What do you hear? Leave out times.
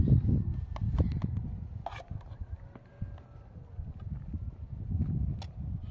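Spoons and dishes clinking as food is served and eaten, with many short sharp clicks, under low gusts of wind on the microphone that swell and fade several times.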